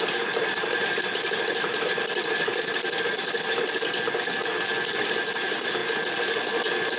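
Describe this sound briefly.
KitchenAid stand mixer running steadily on speed 4, its motor whining while the flat beater knocks and rattles chicken breasts around the stainless steel bowl, shredding them.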